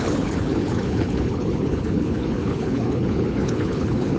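Steady low rushing noise of the flowing river, with wind on the microphone.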